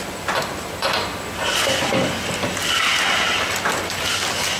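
Metal clicks and knocks of a pressure regulator being handled and turned on a gas-welding cylinder's valve, with a rougher scraping stretch between about two and four seconds in.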